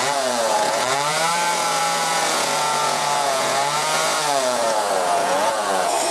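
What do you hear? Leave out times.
Gas chainsaw running and cutting into wood while carving.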